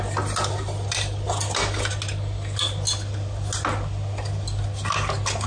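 Irregular light clicks and taps of hands handling wiring and closing a small plastic electrical box, over a steady low hum.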